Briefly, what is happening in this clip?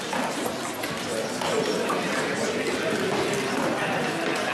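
Low chatter of many people talking at once in a large chamber.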